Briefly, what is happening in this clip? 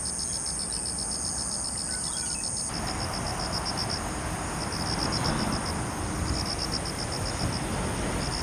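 Crickets and other field insects chirping continuously.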